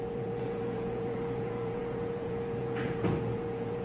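A steady background hum with a constant mid-pitched tone, with a soft brief rustle about three seconds in.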